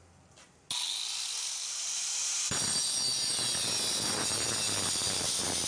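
Angle grinder fitted with a toothed circular blade, mounted in a homemade sliding saw frame, switches on about a second in and spins freely with a high whine. From nearly three seconds in the blade cuts through a piece of wood about 2 cm thick, and the sound turns louder and rougher.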